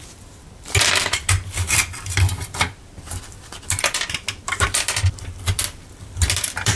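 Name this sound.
model car parts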